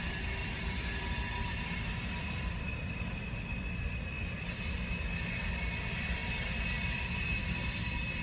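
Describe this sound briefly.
Yamaha snowmobile engine on a go-kart running at a steady speed: a continuous rumble with steady high-pitched whining tones over it.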